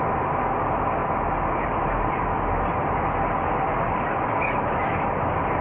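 Steady, loud running of the large cone exhaust fans ventilating an enclosed broiler shed, an unbroken drone with a faint steady hum in it.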